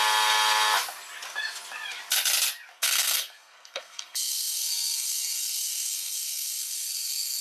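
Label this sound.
band saw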